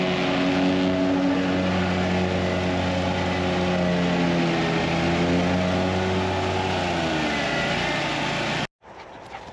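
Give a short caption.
A John Deere Z970R zero-turn mower's engine running steadily while mowing.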